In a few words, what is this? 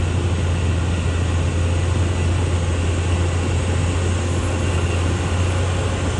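bulldozer engine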